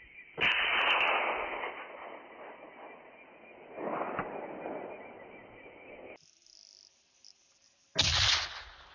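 Four loud booms, each dying away in a long rolling fade: one about half a second in, one about three and a half seconds in, and two close together near the end.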